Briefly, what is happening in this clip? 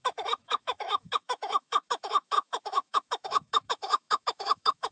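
Chukar partridge calling.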